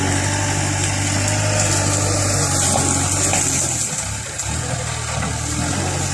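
Diesel engine of a JCB backhoe loader running steadily with a low hum, its note shifting slightly about four seconds in.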